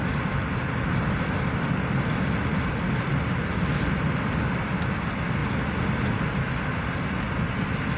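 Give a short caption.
Steady road and engine noise of a moving car, heard from inside its cabin.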